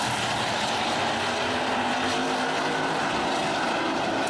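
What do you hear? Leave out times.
Hobby Stock race cars running at speed around a paved oval, a steady loud engine noise from several cars whose pitch shifts as they go round.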